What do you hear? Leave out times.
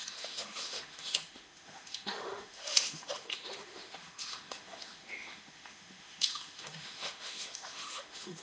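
Close-up eating sounds: wet chewing and mouth clicks, with soft squelching as fingers scoop sticky rice porridge and chicken.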